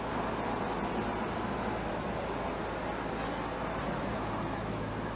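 Steady rumble of engines, from demolition machinery and road traffic, with a low hum and no distinct knocks or crashes.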